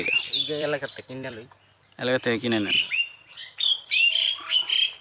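A bird chirping in a string of short, high calls with quick pitch glides, heard mostly in the second half between bits of a man's speech.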